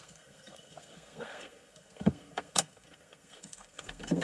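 A few light knocks and clicks of food and utensils being handled on a table, a little over two seconds in and again near the end.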